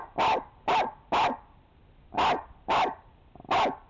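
Small white terrier barking sharply at a rat that has gone under a garden shed: four quick barks, then three more spaced further apart.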